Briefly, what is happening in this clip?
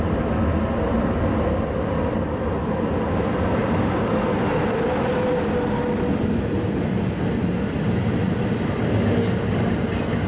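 Freight train of empty double-deck car-carrier wagons passing close by behind an electric locomotive.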